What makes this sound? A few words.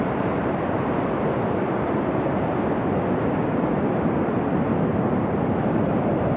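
mountain stream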